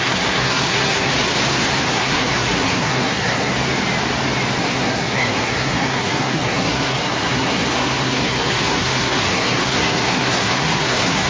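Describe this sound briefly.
Steady rushing of ocean surf, swelling gently now and then, with a few faint high chirps.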